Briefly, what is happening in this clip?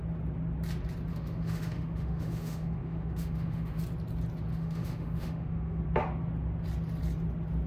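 A steady low hum.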